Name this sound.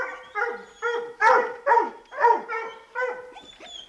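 puppy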